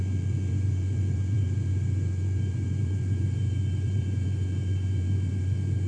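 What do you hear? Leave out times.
Steady cabin drone of an airliner in flight: a loud, even low hum from the engines and propellers, with a few faint high whines held at one pitch.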